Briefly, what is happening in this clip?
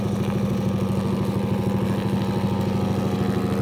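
Small lawn-equipment engines running steadily.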